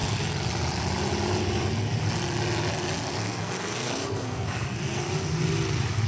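Demolition-derby pickup trucks' engines running and revving, the pitch rising and falling.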